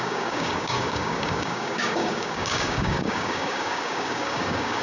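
A few sharp clinks of a serving spoon and steel plates over a steady background hiss, with low thumps about three seconds in.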